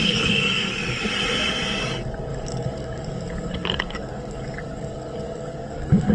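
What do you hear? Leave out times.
Scuba diver breathing through a regulator underwater, in slow breaths. Hissing inhales through the regulator alternate with louder bursts of bubbling exhaled air, about three of each.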